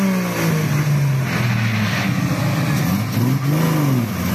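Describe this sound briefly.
Off-road buggy's engine revving up and down again and again under load as it climbs out of a deep mud trench.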